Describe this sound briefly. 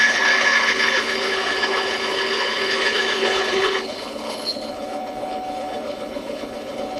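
Band saw running with a steady motor hum.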